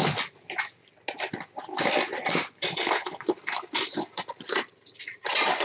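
Two kittens eating wet cat food off a plate: irregular, closely spaced chewing and licking smacks with short pauses.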